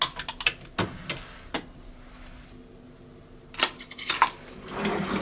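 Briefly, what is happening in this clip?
Glass bowls and dishes clinking and knocking together as they are handled, in scattered clusters. Later a kitchen drawer of wooden and metal utensils is opened, with a quick rattle of cutlery and a short scrape.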